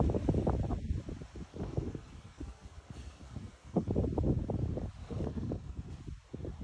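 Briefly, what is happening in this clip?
Wind buffeting the microphone in gusts, an uneven low rumble that swells and drops.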